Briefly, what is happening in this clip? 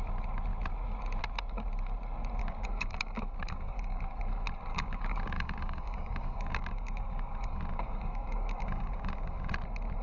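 Wind rushing and buffeting over the camera microphone and tyres rolling on asphalt during a fast bicycle descent, a steady loud rumble with scattered sharp clicks and knocks from road bumps and the bike.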